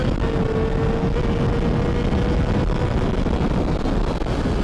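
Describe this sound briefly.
Kawasaki ZX-6R 600 sportbike with a full Two Brothers exhaust, under way at highway speed.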